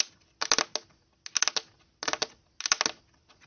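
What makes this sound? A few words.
rustling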